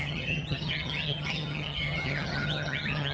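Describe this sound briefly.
White-rumped shama singing a fast, unbroken stream of varied short chirps and whistles over a steady low hum.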